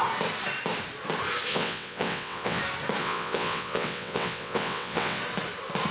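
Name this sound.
jump rope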